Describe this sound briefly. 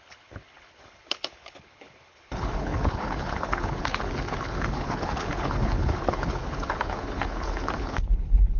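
A few soft footsteps on gravel.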